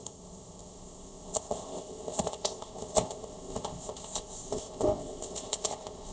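A sheet of origami paper being folded and creased by hand: irregular crinkling with small crackling snaps as the folds are pressed flat.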